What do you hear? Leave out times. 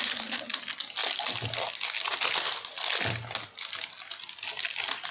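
Clear plastic packaging crinkling and crackling loudly as it is handled and pulled at.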